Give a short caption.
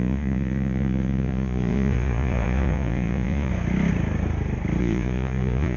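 Suzuki RMX450's single-cylinder four-stroke engine running on and off the throttle.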